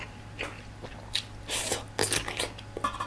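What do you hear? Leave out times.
Close-miked eating of instant ramyeon.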